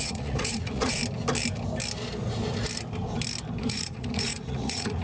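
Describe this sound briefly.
Hand ratchet wrench with a socket clicking rapidly as it is swung back and forth, turning a nut on the front steering linkage.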